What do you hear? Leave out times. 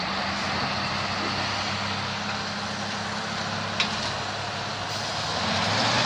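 Heavy diesel engines running and revving under load while a truck mired in mud is towed out.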